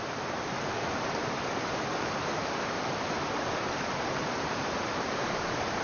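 A small mountain stream rushing over rocks in shallow whitewater riffles, close up: a loud, steady, even rush of water.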